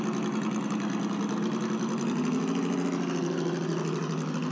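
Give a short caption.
Simulated engine sound from an ESS Dual sound module on an Axial Wraith RC rock crawler, played through the truck's small speaker.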